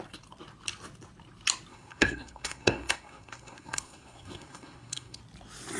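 A person eating close to the microphone: biting into and chewing a crusty golden bun topped with chopped vegetables, with wet mouth clicks and a few sharp crunches in the middle.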